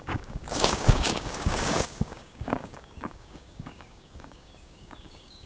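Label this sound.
footsteps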